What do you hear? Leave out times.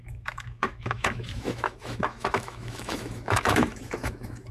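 Plastic retaining clips of a laptop's bottom cover clicking and snapping loose as a plastic pry tool is worked along the seam: a long run of irregular sharp clicks and cracks.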